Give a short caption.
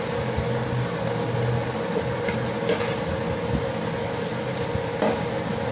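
Wooden spoon stirring chicken pieces in a stainless steel pot.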